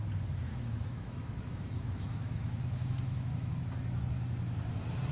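Off-road buggy's engine running steadily at low revs, a low even rumble.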